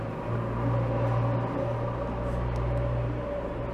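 Steady low hum with a light scratching haze of a graphite pencil drawn along paper as a smooth curve is traced.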